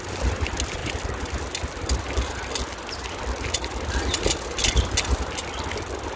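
Wind rumbling on the microphone of a bicycle rolling along an asphalt path, with scattered light clicks and rattles from the bike, thickest in the middle.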